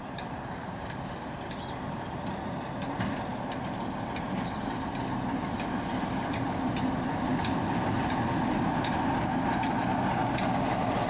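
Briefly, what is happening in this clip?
Class 47 diesel-electric locomotive's Sulzer twelve-cylinder engine running as the locomotive draws close and passes, growing louder, with scattered sharp clicks.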